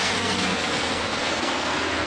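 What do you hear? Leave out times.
The four Rolls-Royce AE 2100D3 turboprops of a C-130J-30 Super Hercules, with their six-blade propellers, drone loudly as the aircraft flies past.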